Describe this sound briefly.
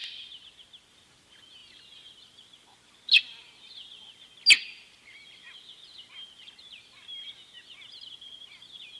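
Wild birds chirping.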